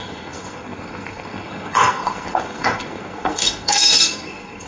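Metal kitchen utensils and a steel pot clinking. A sharp clink comes about two seconds in, followed by a few lighter taps, then a louder clatter near four seconds with a short ring.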